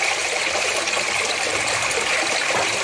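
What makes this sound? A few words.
stream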